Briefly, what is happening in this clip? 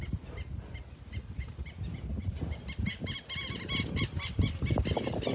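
Farmyard fowl calling over and over in short honking notes.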